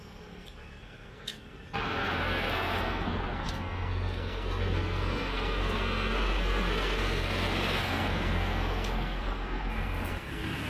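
Street traffic: a light truck's engine rumble and tyre hiss swelling as it comes past, loudest midway. The sound starts abruptly about one and a half seconds in, after a quieter stretch.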